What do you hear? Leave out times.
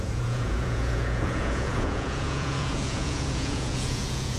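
Tata 1613 truck's diesel engine running on the road, heard from the cab, with a steady haze of road and wind noise through the open windows.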